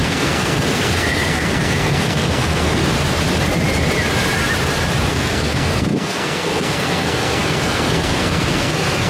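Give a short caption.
Heavy rain and gusting storm wind of a thunderstorm, a steady rushing noise.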